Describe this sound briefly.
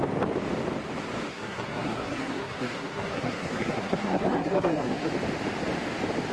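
Ocean surf breaking and washing up onto a sandy beach, a steady rushing with wind buffeting the microphone.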